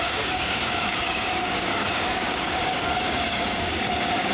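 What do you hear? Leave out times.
A freight train's horn.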